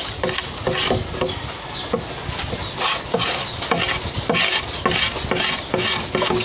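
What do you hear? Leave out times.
Knife blade scraping the outer skin off a green bamboo pole in quick, repeated rhythmic strokes.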